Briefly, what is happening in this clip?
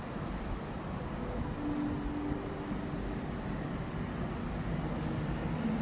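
Electric multiple unit rolling slowly through station pointwork: a steady rumble of the train and its wheels on the rails.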